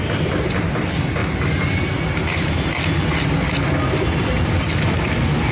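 Fish being scaled against the edge of a boti, a curved blade fixed on a stand: irregular sharp clicks and scrapes of scales coming off, over a steady low background noise.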